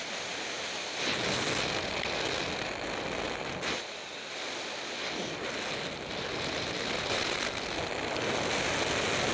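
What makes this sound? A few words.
wind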